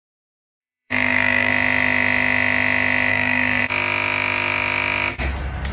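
Espresso machine's pump running with a faint, steady hum as coffee pours into the cup. It starts abruptly half a second in, shifts pitch slightly about three and a half seconds in, and cuts off near the end, leaving a low rumble.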